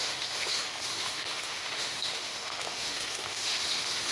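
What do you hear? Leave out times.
Egg-and-cornflour-coated chicken strips deep-frying in hot oil in a wok: a steady sizzle full of small crackles and pops as more strips are lowered in one by one.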